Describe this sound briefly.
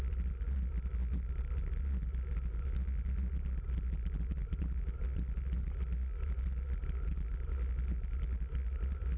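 Steady low rumble of wind buffeting a handlebar-mounted camera on a road bike rolling along a paved road, mixed with tyre and road vibration through the bars.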